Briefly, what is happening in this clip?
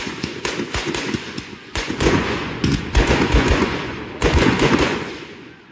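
Fireworks going off in quick volleys.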